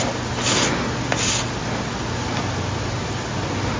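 Sewing thread being drawn through layers of plastic-coated shelf liner during hand blanket stitching: a few faint rubbing, rustling strokes in the first second and a half, then quiet.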